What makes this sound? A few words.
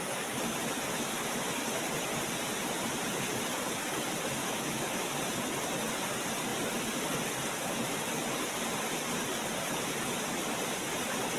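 waterfall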